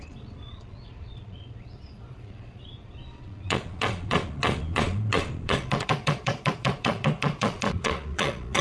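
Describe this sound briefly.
Rapid hammer blows on a steel drift punch, driving the old wooden handle out of the eye of a Pulaski axe head.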